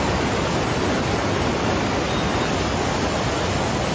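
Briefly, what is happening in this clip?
Floodwater rushing fast over a road: a loud, steady rush of water.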